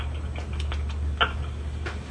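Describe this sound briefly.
A quiet room with a steady low hum and a handful of faint, irregularly spaced clicks.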